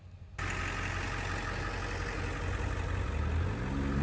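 Ford F-150 pickup's exhaust rumbling as the truck rolls up a gravel drive. Near the end the engine revs up and back down, which is the loudest moment.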